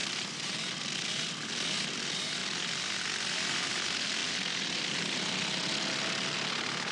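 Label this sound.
lawnmower engine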